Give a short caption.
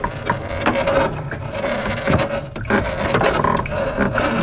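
Longline being hauled in by hand over the side of a small wooden boat: irregular, close clicking and rattling of line and hooks against the gunwale and a foam box, over a steady hum.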